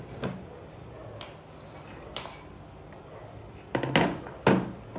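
Kitchen knife and plastic cutting board handled on a table: a few light taps, then three sharp knocks close together near the end.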